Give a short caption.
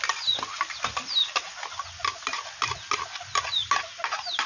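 Metal ladle scraping and clinking against a steel wok as a sizzling mix of meat, corn and ketchup is stirred, with many sharp clicks.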